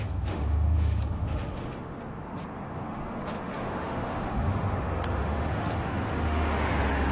Goss - Grove, Boulder, CO, USA - Alleyway Drag
6 February 2013, 07:00